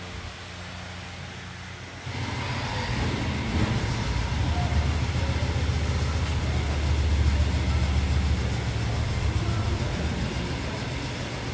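Diesel tractor engine of a Dongyang 5240 running; about two seconds in it gets clearly louder and heavier, strongest in the middle, then eases a little.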